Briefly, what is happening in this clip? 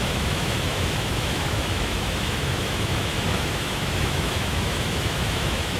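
Large waterfall plunging into its pool: a steady, unbroken rush of falling and churning water.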